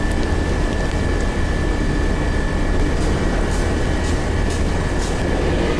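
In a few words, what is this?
machine hum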